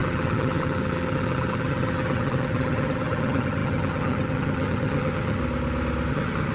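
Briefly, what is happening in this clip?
Hitachi FH130 tracked excavator's diesel engine idling steadily.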